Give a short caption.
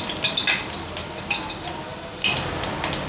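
Hot cooking oil in a frying pan crackling with many small pops and drips just after the fried chicken is lifted out.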